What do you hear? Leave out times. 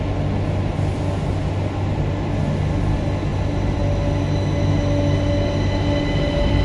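Metro de Madrid electric train setting off from the platform.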